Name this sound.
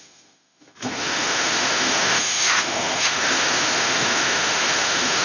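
vacuum cleaner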